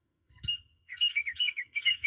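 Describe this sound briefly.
Grey francolin calling: a single note.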